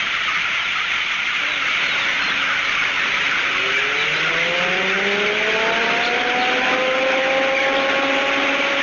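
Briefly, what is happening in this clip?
A large flock of young chickens cheeping all at once.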